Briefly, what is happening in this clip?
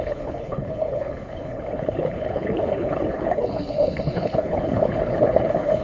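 Scuba regulator breathing heard underwater: a steady gurgle of exhaust bubbles.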